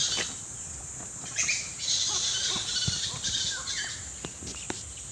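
A roosting colony of fruit bats (flying foxes) in a tree, calling: many short, scattered squeaks and chatter over a high hiss, from a colony stirred up by people close by.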